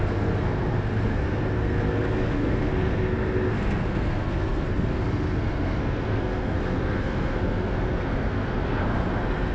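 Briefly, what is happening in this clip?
Honda Navi minibike's small single-cylinder engine running steadily under way, with a heavy low rumble.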